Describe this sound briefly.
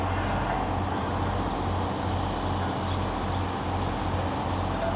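Industrial plant machinery running steadily, with a low hum that throbs at an even beat.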